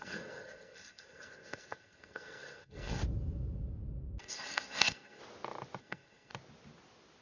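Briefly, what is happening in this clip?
Scattered clicks, taps and rustles of handheld gear, a flashlight and camera, being handled.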